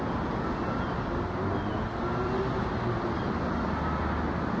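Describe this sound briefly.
Steady jet roar of a Boeing 777-300ER's two GE90-115B turbofans at climb power, heard from the ground as the airliner climbs away after takeoff.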